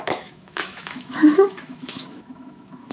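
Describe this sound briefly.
Protective paper wrap being peeled off the screen of a new iPhone 12 Pro: soft rustling and a long hissy peel.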